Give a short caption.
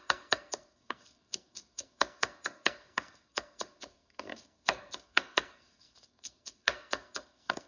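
Knife chopping diced mango finely on a wooden cutting board.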